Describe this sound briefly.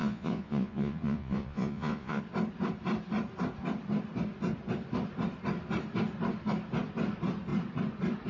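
GWR 7800 Class 'Manor' steam locomotive working hard under steam.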